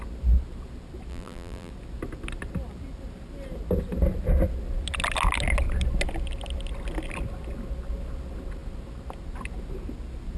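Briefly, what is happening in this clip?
Underwater sound picked up through a camera housing.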